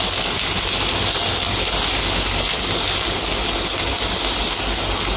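Sliced onions sizzling in freshly added oil in a clay pot: a steady hiss with scattered faint ticks.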